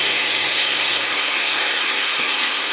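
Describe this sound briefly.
Electric hand mixer running steadily, its beaters whirring through cream cheese and sweetened condensed milk batter in a glass bowl.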